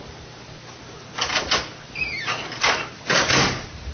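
A few knocks or clunks and a short falling squeak, with the loudest thump near the end.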